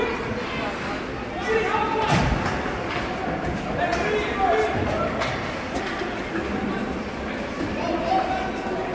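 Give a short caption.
Ice hockey game sounds in an arena: indistinct voices calling out throughout, broken by several sharp knocks and thuds of pucks and sticks against the boards and glass.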